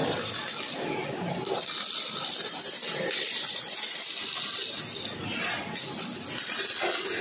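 Robotic MIG arc welding on steel plate: a steady crackling hiss from the welding arcs, easing off briefly twice.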